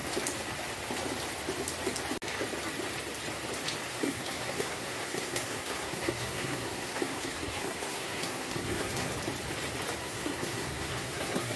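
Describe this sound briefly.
Steady rain falling on grass and puddles, with the taps of many single drops close by.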